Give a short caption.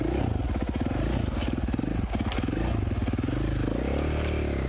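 2017 KTM 450 XC-F's single-cylinder four-stroke engine on the move, its revs rising and falling as the bike is ridden over rocks and along trail.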